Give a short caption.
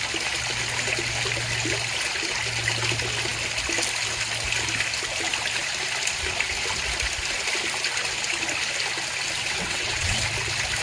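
Small canyon stream trickling steadily over rocks, with a few faint knocks.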